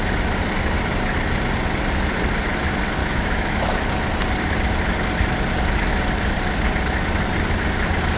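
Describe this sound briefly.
Jungheinrich EFG218K three-wheel electric forklift working, its motors giving a steady hum. Several short hissing bursts come at intervals.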